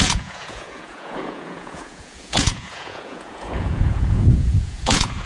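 Three close shotgun shots, about two and a half seconds apart.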